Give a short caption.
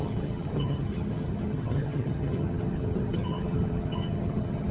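Scania K230UB bus heard from inside the cabin, its five-cylinder diesel engine running at a steady idle with a low, even hum. A few short, faint beeps come and go.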